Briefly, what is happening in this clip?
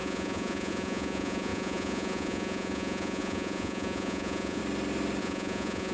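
Whirlpool Indiana 1400 front-loading washing machine in its spin cycle, the drum spinning fast with a steady, unchanging hum of low tones over a mechanical rush.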